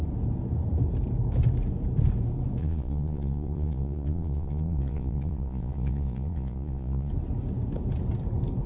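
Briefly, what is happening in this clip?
Steady low rumble of a car on the move: engine and road noise, with faint scattered rattles and ticks over it.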